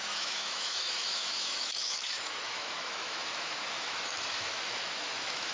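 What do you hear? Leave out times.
H0-gauge model train running along its track: a steady whir and hiss of the small motor and metal wheels on the rails.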